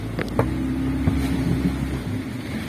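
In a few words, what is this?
boat motor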